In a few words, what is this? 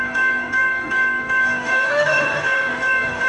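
crossing bell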